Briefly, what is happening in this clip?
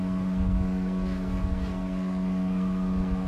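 A steady mechanical hum: a strong low drone with several fainter higher tones above it, holding level without change.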